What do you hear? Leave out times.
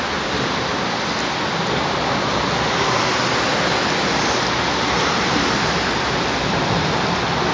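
Freight train hauled by an ET22 electric locomotive approaching on the line, a steady noise growing gradually louder as it nears.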